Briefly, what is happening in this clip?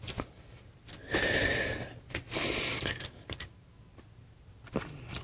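Handling noise from small metal parts of a Detroit Series 60 DDEC V unit injector: a few light clicks and knocks as pieces are picked up and set down on a steel diamond-plate surface, with a couple of short rustling hisses.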